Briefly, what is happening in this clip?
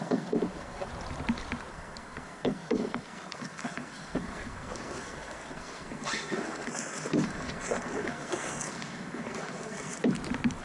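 Canoe being paddled: paddle strokes splashing and dripping in calm water.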